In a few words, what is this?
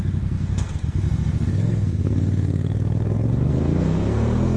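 motorcycle engine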